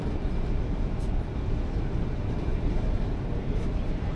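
Otokar Vectio C bus on the move, heard from inside the cabin: steady engine and road rumble, with a brief high click about a second in.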